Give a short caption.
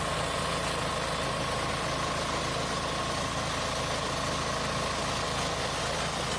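Mini tracked rice combine harvester at work.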